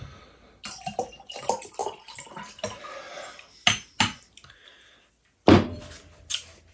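Liquid poured from a glass bottle into a glass jar, trickling and splashing with small clinks of glass, then two sharp clinks. About five and a half seconds in comes a loud knock as the glass bottle is set down on the table, followed by a few lighter taps.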